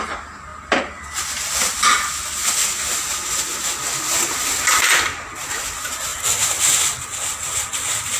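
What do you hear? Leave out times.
Metal clicks and clatter of tools and refrigerant gauge hoses being handled, over a steady high hiss.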